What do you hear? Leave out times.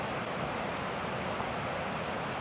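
Fast mountain river rushing over rocks and through rapids: a steady rush of water.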